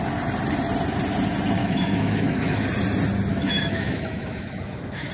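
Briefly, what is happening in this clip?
EMD MP15 diesel switcher locomotive running close by.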